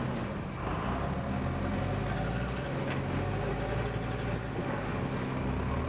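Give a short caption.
Tata backhoe loader's diesel engine running loud and close, its speed rising and falling as the machine works earth with its front bucket. There are a few sharp knocks along the way.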